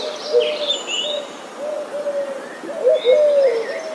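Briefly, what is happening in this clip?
Several birds calling together.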